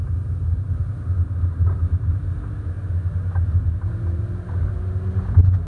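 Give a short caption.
Hyundai Coupé with a 1.6-litre 16-valve four-cylinder, driven at a steady, unhurried pace: a deep, even engine and road rumble.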